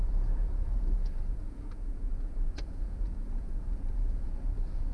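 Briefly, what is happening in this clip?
Inside a moving car: steady low road and engine rumble while driving.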